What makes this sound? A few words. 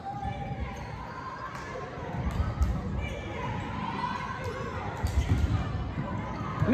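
basketball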